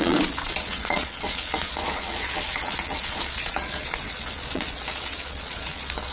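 Oil sizzling steadily in a wok where a tempering of dals, mustard seeds, dried red chillies and green chillies is frying, with a few faint clicks of the spatula in the pan.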